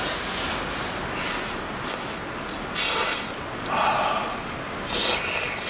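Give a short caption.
A mountain valley stream flowing steadily.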